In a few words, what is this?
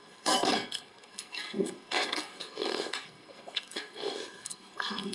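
slurping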